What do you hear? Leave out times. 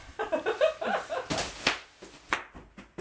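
Bubble wrap popping and crinkling under a toddler's hands, knees and body.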